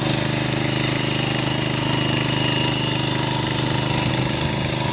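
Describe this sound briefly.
A 9 hp power tiller's air-cooled single-cylinder engine runs steadily under load while its rotavator tines churn dry soil.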